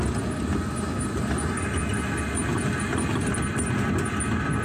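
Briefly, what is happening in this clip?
Small ride train running along its track.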